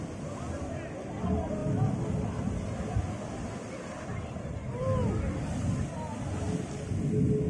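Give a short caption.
Wave-pool water sloshing and splashing.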